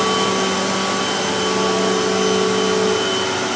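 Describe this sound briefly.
Hoover WindTunnel Max upright vacuum cleaner running steadily with a whine as it is pushed over a carpet strewn with shreds.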